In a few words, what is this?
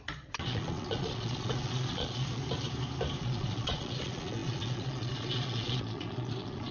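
knife chopping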